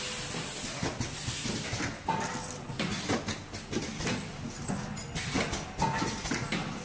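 Automatic sachet packaging machines running: repeated hissing bursts mixed with many sharp mechanical clacks, with a brief high tone that comes back about every four seconds.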